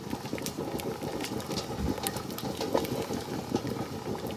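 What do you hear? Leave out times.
Beef tripe stew boiling vigorously in a ceramic pot, a steady bubbling full of small pops.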